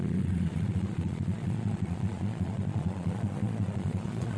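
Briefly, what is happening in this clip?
Honda Vario scooter's single-cylinder four-stroke engine running through a newly made open racing exhaust, revved up several times and dropping back to idle between the blips.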